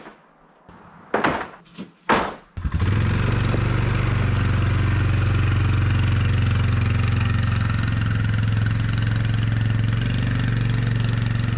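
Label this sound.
ATV engine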